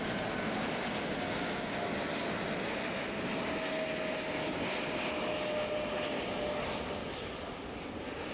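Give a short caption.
Boeing 747-8F freighter's four GEnx-2B turbofans at takeoff thrust as it climbs out overhead: a loud, steady jet noise with a whining tone that slowly falls in pitch as it passes.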